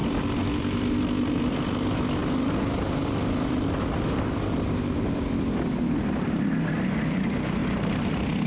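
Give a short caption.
Racing go-kart engines heard on board at close range, their pitch rising and falling as the karts accelerate and back off through the corners.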